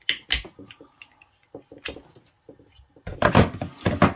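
Steel oil filter sockets handled on a small 3/8-inch ratchet and set back into their hard plastic case: scattered clicks and clinks, then a run of louder knocks near the end as they go into the case.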